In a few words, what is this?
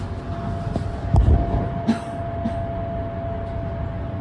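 rooster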